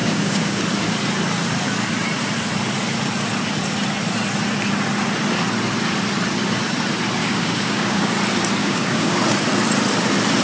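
Steady background hum and rumble, even in loudness throughout, with no monkey calls standing out.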